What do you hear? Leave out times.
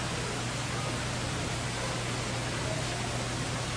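Steady supermarket room tone: a constant low hum under an even hiss, with no distinct events.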